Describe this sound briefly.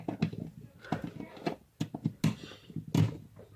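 Handling noises: a run of irregular clicks, knocks and thuds.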